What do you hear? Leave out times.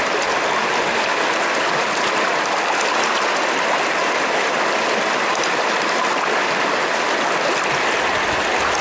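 Shallow mountain river rushing over stones in small rapids, heard close at the water's surface: a steady wash of water with no pauses.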